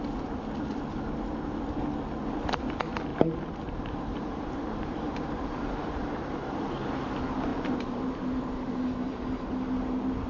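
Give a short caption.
Steady low rumble with a constant hum, the noise of moving along a path with the camera.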